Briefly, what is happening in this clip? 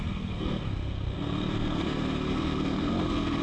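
Single-cylinder four-stroke engine of a modified Honda CRF 240 dirt bike, fitted with a Bros piston and a hot camshaft, revving up and down over and over as the rider works the throttle and gears.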